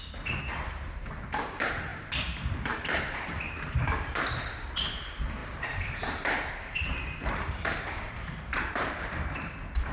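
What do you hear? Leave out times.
Squash rally: the hard rubber ball struck by rackets and smacking off the court walls in a run of sharp, irregular knocks and thuds.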